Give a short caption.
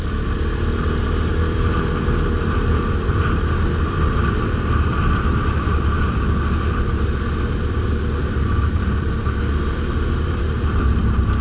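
Stels Guepard 850 ATV engine running steadily while riding, holding a fairly even pace without large changes in revs.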